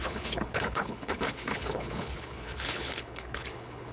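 Paper and plastic rustling and crinkling as a folded glossy poster and photos are handled. The sharpest crackles come about a second in, with another short run of rustling around three seconds in.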